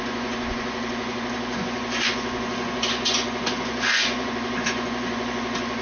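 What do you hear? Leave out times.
A steady hum throughout, with now and then a short click or knock from tools and parts being handled on the engine block under assembly.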